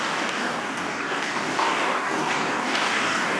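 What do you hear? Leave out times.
Ice hockey being played on an indoor rink: a steady scrape of skates on the ice, sticks and puck knocking now and then, and players' voices calling out.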